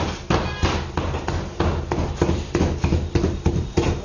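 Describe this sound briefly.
A mallet pounding a slab of sesame-and-jaggery gazak flat, a stage in making gazak. A few scattered knocks come first.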